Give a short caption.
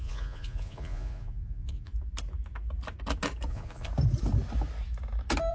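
A car key jangles and clicks as it is fitted into the ignition lock of a 1992 Porsche 911 Carrera 2 (964), before the cold start.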